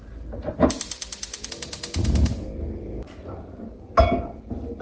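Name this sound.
mechanism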